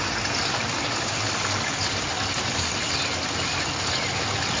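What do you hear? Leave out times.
Steady trickle of running water in a small garden pond, with now and then a small splash from Rouen ducks dabbling in the water.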